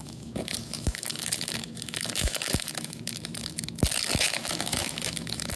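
Foil wrapper of a Topps Chrome baseball card pack being torn open and crinkled by hand. Several sharp knocks come among the crackling.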